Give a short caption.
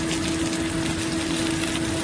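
Beef and bell-pepper kebabs sizzling steadily on a ridged grill, over a constant low mechanical hum.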